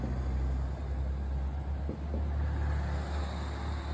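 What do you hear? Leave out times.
Single-car diesel TER railcar running past below.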